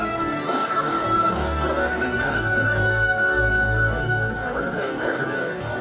Rijeka, Croatia, Night Of Museums - Night Of Museums 2017 - Drustvo Arhitekata Rka feat. Sekcija Mladih
Night Of Museums 2017 Rijeka
27 January 2017, 19:22